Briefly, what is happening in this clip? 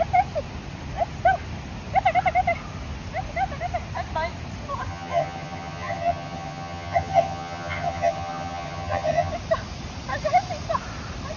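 A small dog yapping in short, high-pitched yips that come irregularly, often in quick clusters of two or three, while it runs the jump course.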